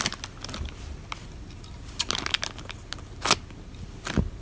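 Clear plastic toy-pack bag being handled, giving a few short, faint crinkles and crackles, the loudest about three and a half seconds in.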